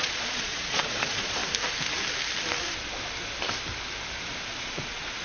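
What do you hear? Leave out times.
Pork offal sizzling on a hot iron griddle: a dense, steady hiss with scattered clicks and pops.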